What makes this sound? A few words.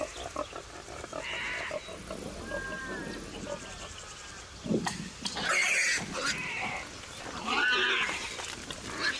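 wild boar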